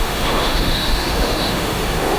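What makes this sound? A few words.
outdoor ambience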